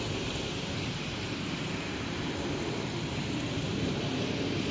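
Steady outdoor street background noise: a constant, even rumble and hiss with no distinct events.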